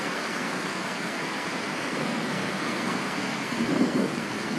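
Steady hiss of rain, with a brief low swell about four seconds in.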